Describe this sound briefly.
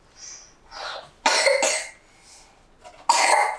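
A person coughing.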